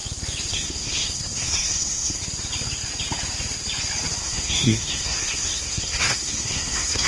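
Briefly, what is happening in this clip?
Insect chorus: a steady high-pitched drone with many short chirps repeating over it.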